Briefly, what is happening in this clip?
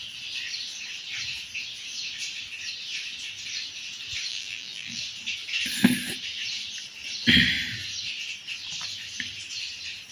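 Birds chirping faintly and continuously in the background.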